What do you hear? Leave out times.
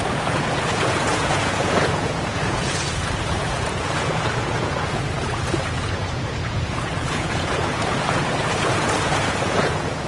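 Ocean surf washing on a rocky shore.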